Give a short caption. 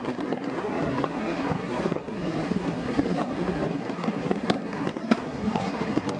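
Dense, continuous crackling and popping of many fireworks and firecrackers going off at once.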